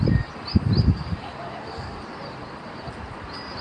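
Outdoor background with faint short bird chirps, and a few low rumbling bumps in the first second and a half.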